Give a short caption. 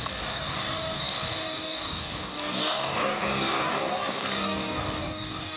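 Align T-Rex 700 DFC electric RC helicopter in flight: steady whine of its motor and main rotor, with the pitch dipping and recovering briefly several times through the manoeuvres.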